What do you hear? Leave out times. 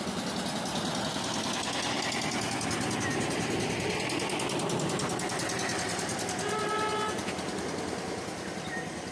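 A motor vehicle passes.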